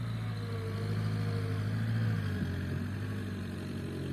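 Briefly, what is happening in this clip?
Diesel engine of a light dump truck loaded full with red soil, running under load as the truck crawls across a soft field track.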